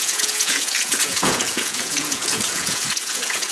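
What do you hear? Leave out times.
Steady rushing hiss, like running water, under faint men's voices.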